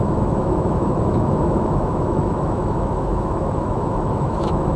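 Steady road and engine noise inside a moving car's cabin, with a thin constant high whine over it. A brief click about four and a half seconds in.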